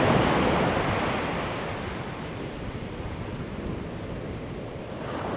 Chenggong Township, Taiwan - Sound of the waves
Sound of the waves, In the beach, Very hot weather
Zoom H2n MS+ XY
Taitung County, Taiwan